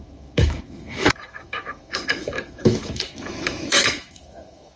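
Milwaukee M18 Fuel circular saw being handled and set down on cardboard: dull thumps, rustling and several sharp plastic clicks. The loudest click comes about four seconds in.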